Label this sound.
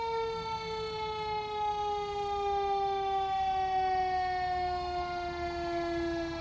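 fire engine siren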